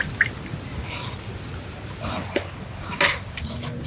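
Knife blade clicking on a wooden cutting board a few times as vegetables are cut, the loudest about three seconds in. Between the cuts, faint squishing of a lime being squeezed by hand.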